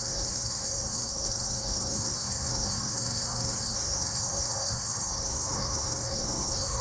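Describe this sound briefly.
Hadoa duryi cicada singing.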